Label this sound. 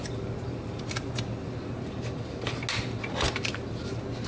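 adhesive tape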